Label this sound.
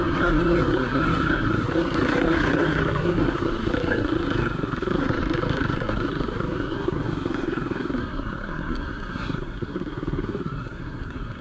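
motorcycle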